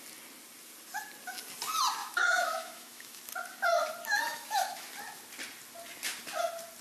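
Four-week-old Pyrenean Mastiff puppies yelping and whining as they play, a string of short high-pitched calls, loudest about two and a half and four seconds in.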